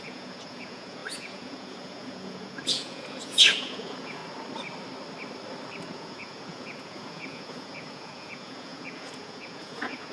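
Outdoor bird and insect ambience. A steady high insect drone runs under a short chirp repeated about twice a second, and two sharp high calls, the loudest sounds, come about three and three and a half seconds in.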